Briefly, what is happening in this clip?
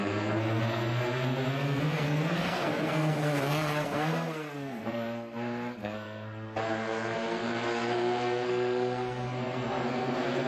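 Engine of a race-prepared classic Fiat 500 revving hard as it accelerates through a slalom course.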